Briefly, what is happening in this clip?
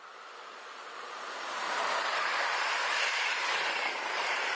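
A Siemens Krauss-Maffei class 120 'HellasSprinter' electric locomotive with its train approaching and passing at speed. After a quiet stretch with a few faint ticks.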